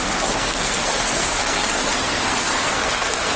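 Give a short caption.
Steady rush of a shallow river's current flowing over gravel.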